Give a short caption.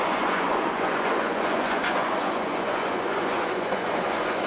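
Container wagons of a long freight train rolling past, a steady rumble of wheels on rail with repeated clicking over the rail joints.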